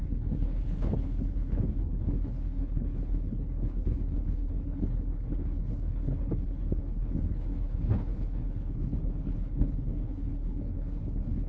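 Speedboat engine running steadily under way, a constant low drone with a few sharp knocks, the loudest about seven and a half seconds in.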